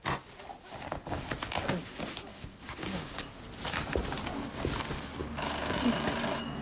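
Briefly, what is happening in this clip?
Knocks and rustling of someone moving about and putting on a coat.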